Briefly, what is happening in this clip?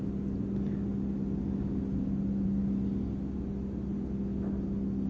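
A steady low machine hum with no change.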